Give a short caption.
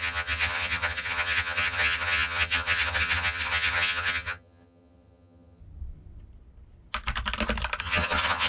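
Lubed Cherry MX Black linear switches in a keyboard with a silicone plate dampener and bottom foam.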